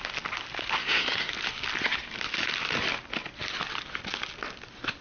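A mailed package being opened and its packaging handled: rapid, irregular crinkling and rustling, busiest in the first three seconds and thinning out toward the end.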